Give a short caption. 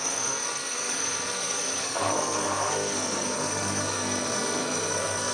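Hafco HM 54GV milling machine cutting aluminium with an end mill as the table traverses, a steady high motor whine over the rough noise of the cut.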